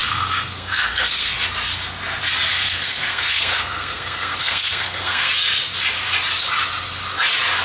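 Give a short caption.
Compressed-air blow gun blasting into the open belt-drive case of a scooter, cleaning it out.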